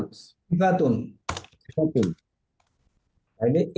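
A man speaking in short, broken phrases, with computer keyboard typing; the voice drops out for about a second past the middle and resumes near the end.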